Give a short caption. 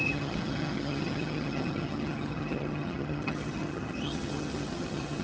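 Cab of a moving diesel freight locomotive: a steady low rumble of engine and wheels on rail.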